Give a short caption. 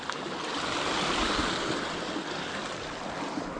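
Sea waves washing on the shore.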